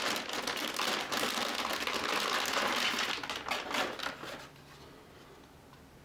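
Crinkling and rustling of a metallic anti-static bag as a graphics card is slid out of it, a dense crackle that stops about two-thirds of the way through.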